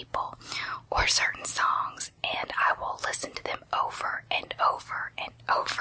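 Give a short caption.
Close-up whispered speech that goes on in short phrases with brief pauses, over a faint steady low hum.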